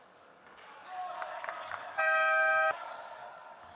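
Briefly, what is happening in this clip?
Live indoor basketball game: the ball bouncing on a hardwood court, sneakers squeaking and players calling out in a large, echoing hall.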